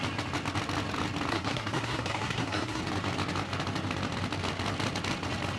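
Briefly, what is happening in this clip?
Nitro funny car engine idling with a rapid, uneven crackle.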